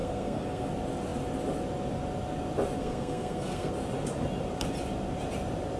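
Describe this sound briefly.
Singapore MRT train heard from inside the carriage, running with a steady rumble and a thin motor whine as it draws into a station.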